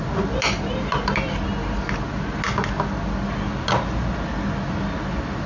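Metal spoon clinking and tapping against a glass dessert bowl and a plastic container while syrupy banana slices are spooned out: about eight sharp clicks over three seconds, the loudest about half a second in.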